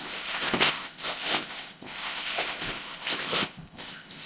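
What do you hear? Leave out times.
Clear plastic wrapping crinkling and crackling as it is pulled off a boxed vinyl figure.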